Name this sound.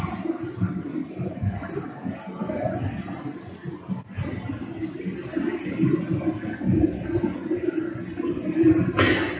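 chalk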